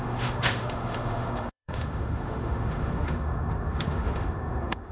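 Steady low background noise with a few faint sharp clicks, cut by a brief moment of total silence about two seconds in.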